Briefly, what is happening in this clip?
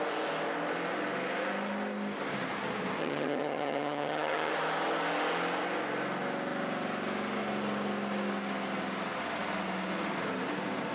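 Forged LS1 V8 with long-tube headers running under load on a chassis dyno, its rear tyre turning on the rollers. The engine note is held steady and loud, rising and easing off a little several times, as it would during part-throttle tuning rather than a full-throttle pull.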